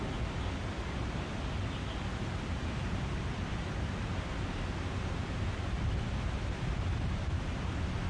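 Steady rushing noise with an uneven low rumble: wind on the microphone.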